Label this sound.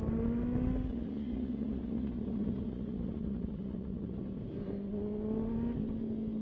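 motorcycle engine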